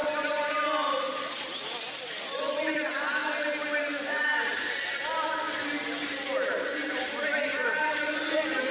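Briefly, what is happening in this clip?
A man talking steadily into a microphone, his voice amplified and echoing in a large hall, like match commentary over a public-address system.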